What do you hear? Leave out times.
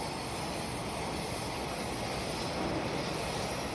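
A JNR-liveried EF65 electric locomotive hauling a train of tank wagons slowly past, with a steady rumble of wheels on rail and a high squeal that comes and goes.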